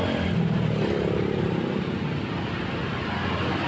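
Motor vehicle engine noise from passing road traffic, loudest at the start and easing off within the first second, then a steady traffic hum.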